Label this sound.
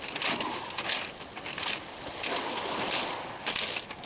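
pebbles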